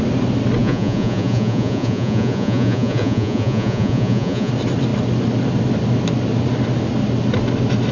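Felt tip of a black Sharpie permanent marker scratching on paper as it inks and fills in a drawing, over a steady low hum.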